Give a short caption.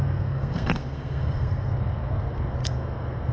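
Steady low rumble throughout.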